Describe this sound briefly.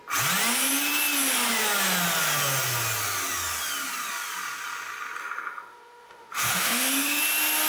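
Vacuum-cleaner universal motor running on ceramic ball bearings.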